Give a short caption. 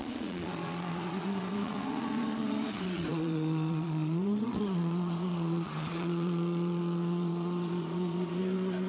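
Mk2 Ford Escort rally car's Pinto four-cylinder engine driven hard on a gravel stage as it passes and pulls away.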